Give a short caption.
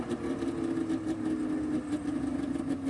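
Suzuki Jimny engine running steadily at low revs as the 4x4 crawls down a dirt slope, its note easing slightly lower.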